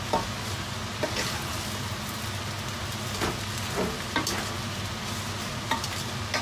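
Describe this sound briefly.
Rice noodles (bihon) being stirred and tossed in a stainless steel pot with a slotted metal spoon, over a low, steady sizzle, with occasional sharp clinks of the spoon against the pot.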